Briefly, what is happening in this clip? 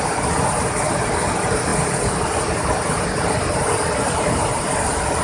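Steady rush of a wide waterfall, water cascading over rock ledges into a pool.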